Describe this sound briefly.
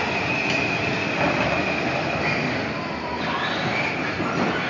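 Battery-powered Chevrolet Silverado ride-on toy truck driving: its electric motors and gearboxes give a steady high whine over the rumble of hard plastic wheels rolling on a concrete floor.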